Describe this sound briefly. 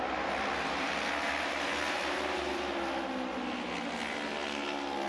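Japanese auto race motorcycles, 600 cc twin-cylinder racing engines, running hard on practice laps, several at once, the engine note rising and falling as the bikes sweep past.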